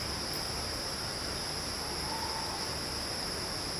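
Steady, high-pitched insect chorus drones without a break, with a faint short tone about two and a half seconds in.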